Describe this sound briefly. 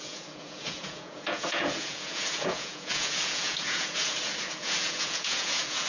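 Clear plastic packaging crinkling and rustling as flatpack wooden parts are pulled out of it.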